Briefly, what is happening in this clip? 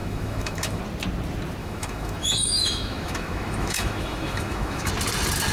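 Petrol scooter being started cold, with a few clicks and a short high squeal.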